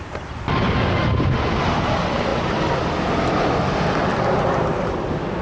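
Jet airliner flying low overhead: a steady, loud rush of engine noise that comes in suddenly about half a second in.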